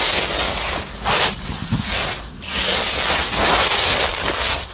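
Footsteps through dry leaves and undergrowth, with twigs and brush rustling, in about half a dozen uneven bursts with short pauses between them.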